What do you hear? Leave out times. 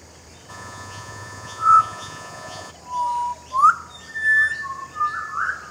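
Pied butcherbird singing: clear, flute-like whistled notes, single or in short phrases with a few quick upward slurs, spaced out by pauses.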